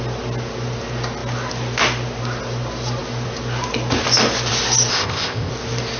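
A sharp click about one and a half seconds in, then a cluster of light clicks and rustles, from soap-making utensils being handled, over a steady low hum.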